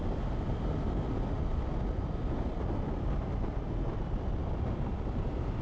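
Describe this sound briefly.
Riding on a motorcycle.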